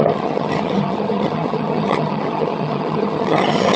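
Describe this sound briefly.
A wooden box being handled on a router table top.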